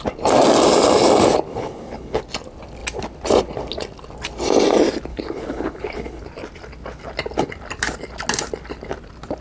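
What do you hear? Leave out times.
Close-miked eating of Jin Ramen instant noodles.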